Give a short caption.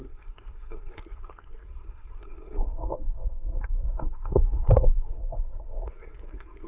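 Muffled underwater sound of water moving around the microphone, a steady wash with scattered faint clicks.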